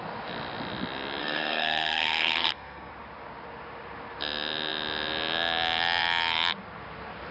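Two doe bleats blown on a Gooseman cocobolo-wood reed deer call. Each lasts about two seconds and cuts off sharply. The first slides up in pitch at its start; the second holds steady.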